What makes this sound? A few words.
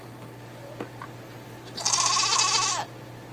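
goat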